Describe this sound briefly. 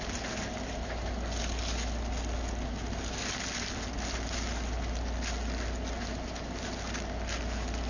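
Fabric pop-up cat tunnel rustling and crinkling in irregular bursts as a cat moves and rolls around inside it, over a steady low rumble.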